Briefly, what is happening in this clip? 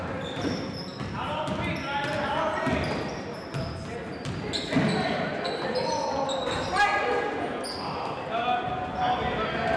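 Basketball game in a gym: the ball bouncing on the court again and again, amid players' and spectators' voices and shouts echoing in the hall.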